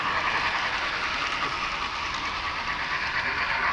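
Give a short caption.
HO-scale model train running on the layout.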